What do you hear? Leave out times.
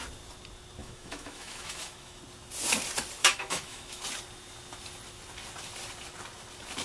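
A cloth rag rubbing and rustling against gloved hands, with scattered small clicks and knocks of handling.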